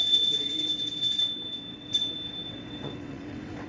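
Small puja hand bell rung rapidly for about a second and a half, then struck once more briefly about two seconds in, its high ringing fading away afterwards.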